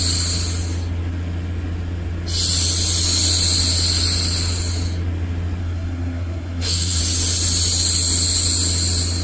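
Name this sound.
shushing voice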